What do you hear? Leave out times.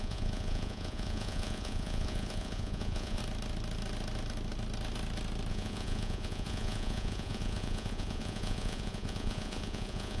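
Volvo B7TL double-decker bus heard from the lower deck: a steady multi-tone hum of the idling engine and its cooling fan.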